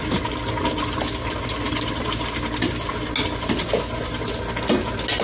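Metal fork fluffing cooked rice in a stainless steel Instant Pot inner pot: soft scraping and stirring with scattered clinks of the fork against the pot, a few sharper ones near the end.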